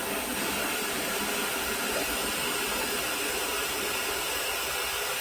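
Pink noise test signal playing steadily through a karaoke sound system's loudspeakers, used to measure the system's response and delay with a measurement microphone and analyser app.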